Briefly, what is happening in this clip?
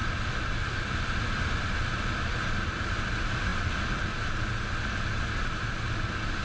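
Steady wind and road noise heard from on board a solar race car driving at speed.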